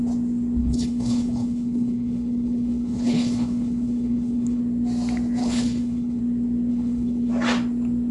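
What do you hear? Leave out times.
A steady low hum at one unchanging pitch, with a few faint, soft taps and scrapes from a fine paintbrush working in a paint pot and on a doll head.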